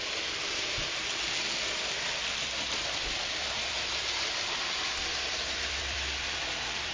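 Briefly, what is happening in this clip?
00 gauge model freight train running on the layout track: a steady rolling hiss of wheels on the rails that swells and eases.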